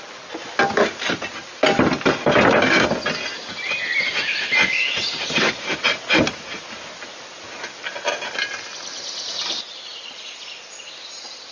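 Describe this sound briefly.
A run of sharp knocks and thumps from hand-tool work on wood.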